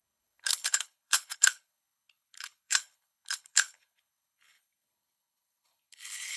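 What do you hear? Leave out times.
Springfield Echelon 9×19 mm pistol being worked by hand.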